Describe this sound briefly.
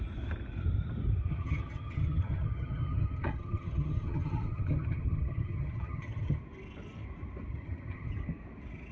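Wind buffeting the phone's microphone in gusts, over a steady, slightly wavering whine.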